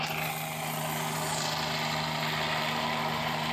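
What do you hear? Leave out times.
Helicopter coming in to land and hovering low.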